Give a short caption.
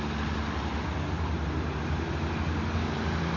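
Diesel railcar train's underfloor engines idling steadily.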